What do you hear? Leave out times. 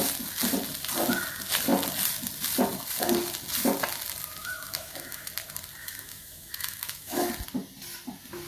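Wooden spatula stirring and scraping grated coconut, shallot and whole spices against an iron kadai as they dry-roast in a little coconut oil, in repeated irregular strokes, with a light sizzle underneath. The coconut is being roasted reddish-brown for a roasted-coconut (varutharacha) curry paste.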